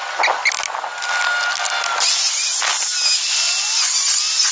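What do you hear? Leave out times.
Angle grinder running in short spells as it cuts apart a plastic electric air blower, with sharp knocks and rattles of the broken housing and motor parts being handled in between.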